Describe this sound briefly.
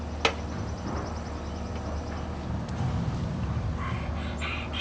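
A child burping from fizzy soda.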